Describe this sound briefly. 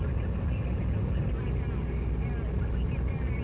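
Steady low rumble of wind and road noise from riding in the open back of a car moving at freeway speed.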